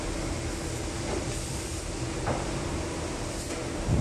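Steady din of a metal-spinning production workshop with CNC spinning machines running: an even rushing noise over a constant low hum, with a few faint ticks.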